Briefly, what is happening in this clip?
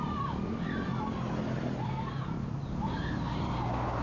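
A motor vehicle engine running nearby: a steady low hum and rumble throughout.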